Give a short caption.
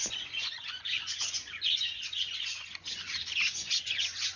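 A colony of budgerigars chattering, many birds at once with continuous overlapping chirps and warbles and no break.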